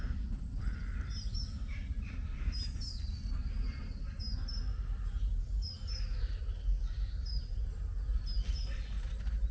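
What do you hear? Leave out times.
Birds singing in a dawn chorus.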